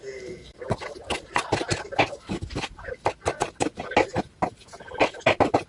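Kitchen knife dicing pickled cucumbers on a wooden cutting board: irregular quick taps of the blade striking the board, several a second.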